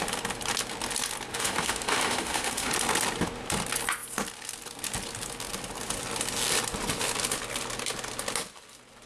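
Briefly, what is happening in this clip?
Clear plastic bags holding model-kit parts crinkling and rustling as they are handled, on and off.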